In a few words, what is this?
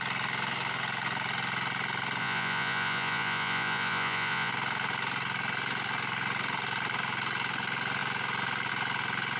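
tiller engine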